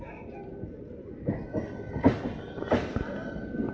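An ICF electric multiple-unit local train approaching on the track with a steady low rumble. From about halfway in, a few irregular sharp knocks of its wheels on the rail joints come through, and a thin steady whine joins in.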